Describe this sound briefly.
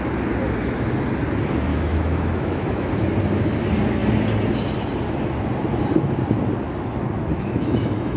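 Steady city street traffic from cars and buses on a wide road, a continuous rumble of engines and tyres.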